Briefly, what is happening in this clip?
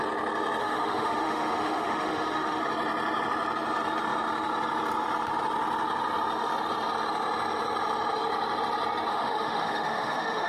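Sound decoder in a Minerva O gauge Class 14 'Teddy Bear' diesel model playing a steady diesel engine running sound through the model's small speaker, its pitch wavering gently as the locomotive moves its train.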